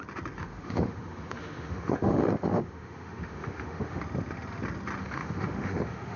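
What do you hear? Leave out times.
Motorcycle engine running at low riding speed, heard from the rider's seat.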